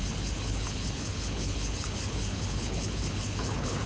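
Steady background noise: a low hum under a faint, evenly pulsing hiss, with no distinct knocks or clanks.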